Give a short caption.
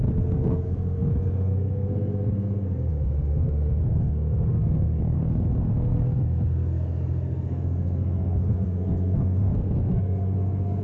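City bus engine and drivetrain heard from inside the bus while riding.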